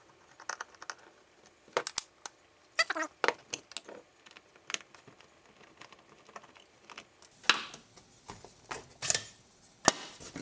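Small screwdriver backing screws out of a plastic multimeter's back cover, heard as scattered clicks and short scrapes. Near the end comes louder plastic handling and a sharp click as the back cover is lifted off.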